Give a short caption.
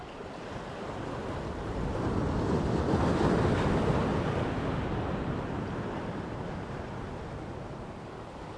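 Sea waves washing over a rocky shore.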